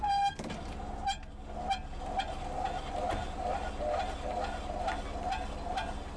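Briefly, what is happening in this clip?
Fishing boat's engine running with a steady low hum.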